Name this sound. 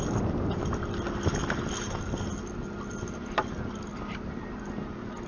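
boat gear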